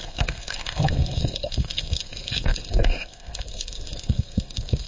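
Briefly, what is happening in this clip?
Underwater water movement heard through a diving camera, a low rushing broken by irregular sharp clicks and knocks.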